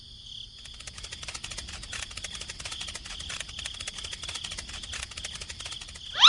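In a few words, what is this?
rooster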